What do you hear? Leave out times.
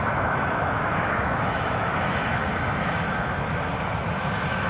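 Boeing 767-300ER's twin turbofan engines whining on final approach and landing.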